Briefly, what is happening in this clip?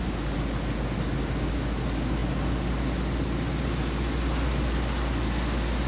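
Car driving along a flooded road, heard from inside the cabin: a steady rush of tyres through water over the low rumble of the engine.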